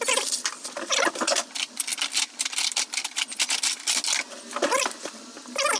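Clear plastic zip bags crinkling and rustling in irregular bursts as hands handle coiled charging cables inside them.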